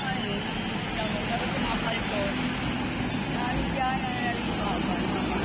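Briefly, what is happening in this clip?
Steady road traffic noise from passing vehicles, with people talking over it.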